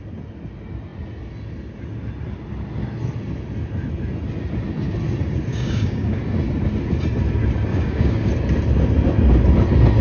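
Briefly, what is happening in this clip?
Tank cars of a CSX freight train rolling past.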